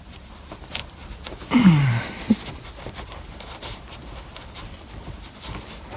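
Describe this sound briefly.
A flat pry tool clicking and scraping against the edge of a plastic dome-light lens as it is worked into the seam, in scattered sharp ticks and knocks.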